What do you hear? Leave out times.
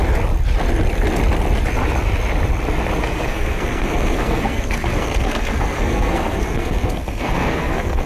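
Wind buffeting the microphone and tyres running over a dirt trail as a Giant Dirt-E hardtail e-bike is ridden at speed.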